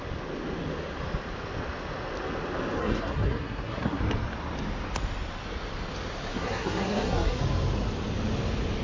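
Town street ambience: road traffic passing steadily, with a heavy low rumble throughout.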